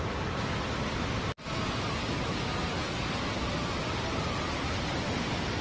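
Loud, steady rush of a waterfall in heavy flow. The sound cuts out for an instant about one and a half seconds in, then carries on unchanged.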